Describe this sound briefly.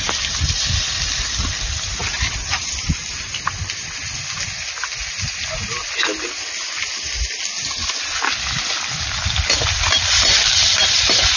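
Hot oil sizzling in a black kadai.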